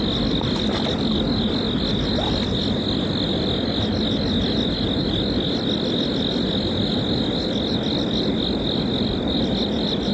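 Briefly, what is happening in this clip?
Crickets chirping in a steady, fast-pulsing chorus.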